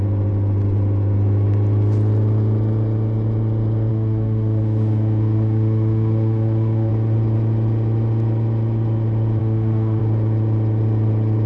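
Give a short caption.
Yamaha FZ1's inline-four engine under way, heard muffled through layers of jackets with the recorder in an inner pocket.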